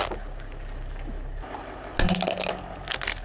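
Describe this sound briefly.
A car tyre rolls over and crushes dry food on pavement.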